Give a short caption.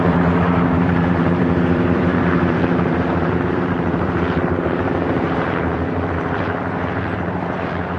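Helicopter in flight.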